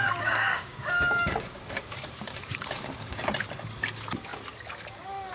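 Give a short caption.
Peeled green mangoes being rubbed and turned by hand in a metal basin of water, with small splashes and sloshing.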